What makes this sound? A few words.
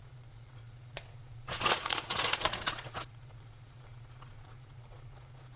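cheese sprinkling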